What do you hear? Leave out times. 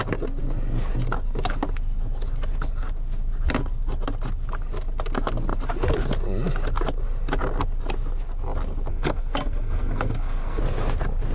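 Screwdriver working loose a blower motor mounting screw: scattered sharp clicks and light metal-on-plastic rattles over a steady low hum.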